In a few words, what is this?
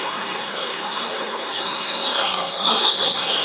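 bird song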